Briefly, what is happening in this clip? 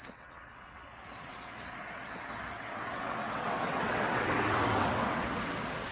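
A loud, steady, high-pitched chorus of insects shrilling in summer woodland.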